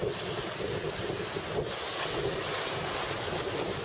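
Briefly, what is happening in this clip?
Sea surf washing onto a rocky shore, a steady rushing noise, with wind buffeting the microphone.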